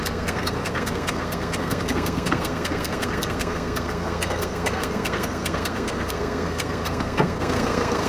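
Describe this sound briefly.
An engine running steadily at idle, its low hum unchanging, with many short sharp clicks scattered over it.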